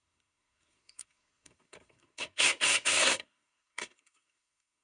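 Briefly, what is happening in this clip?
Cordless impact wrench hammering in short bursts on the clutch nut of a Tomos A3 moped.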